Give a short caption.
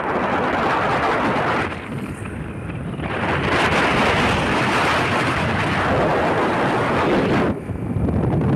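Wind buffeting the microphone while riding along a highway, a loud rushing roar that eases off briefly a few times and comes back.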